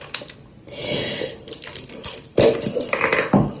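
Plastic slime tub being handled and opened: scattered clicks and crinkling, a short tearing sound about a second in, and two knocks in the second half.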